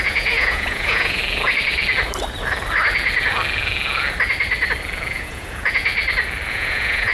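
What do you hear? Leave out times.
A chorus of water frogs croaking.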